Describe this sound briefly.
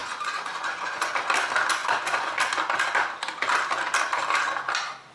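Hand screwdriver backing out two screws that hold the CPU fan assembly in a Dell OptiPlex 745's steel case: a busy run of small metallic clicks and scrapes for each screw, with a brief pause between them.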